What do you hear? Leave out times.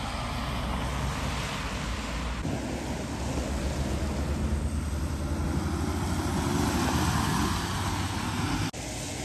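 Heavy truck tractor units driving past one after another, their diesel engines rising as each one passes, with tyres hissing on the wet road.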